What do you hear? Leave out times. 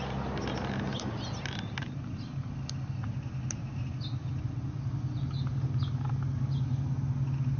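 A flock of small finches twittering and chirping, with many short calls overlapping.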